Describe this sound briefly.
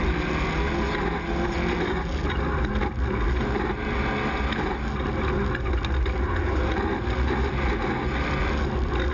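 Onboard sound of an XY 1100R 4x4 buggy at race pace on a rough dirt trail: the engine runs continuously, its note shifting up and down with the throttle, over a heavy low rumble and scattered knocks from the chassis.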